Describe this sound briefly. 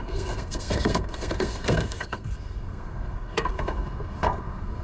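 Hand screwdriver backing out the screws of a plastic dashboard trim panel, and the trim being handled.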